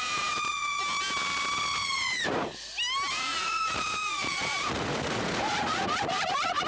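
Women screaming on a slingshot ride as it launches: one long held scream, a brief break a little before two and a half seconds in, then a second long scream. For the last few seconds there is an even rush of wind noise, with short cries and gasps.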